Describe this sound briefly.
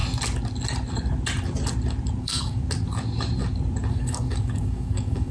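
Close-up chewing and biting of crisp corn taco shells.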